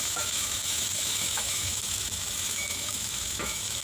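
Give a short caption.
Thin slices of jackfruit seed deep-frying in hot mustard oil in a kadai: a steady sizzle, with a few light clicks and scrapes from the spatula stirring them.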